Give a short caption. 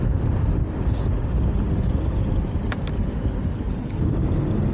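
Steady wind rush on the action camera's microphone and road rumble from a bicycle riding along a road, with car traffic.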